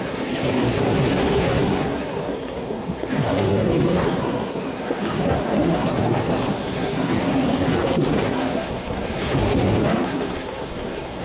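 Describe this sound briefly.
Ocean surf: waves washing in and breaking.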